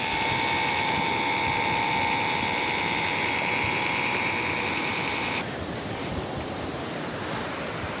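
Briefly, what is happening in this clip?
Sonpresso portable electric espresso maker running its pump to brew a shot.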